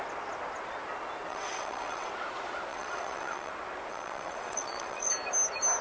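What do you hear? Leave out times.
Distant ducks quacking over a steady outdoor background.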